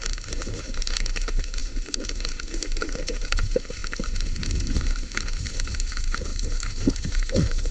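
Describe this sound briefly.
Underwater sound heard through a camera housing: a steady rush of water, thickly dotted with short crackling clicks and occasional bubbling gurgles.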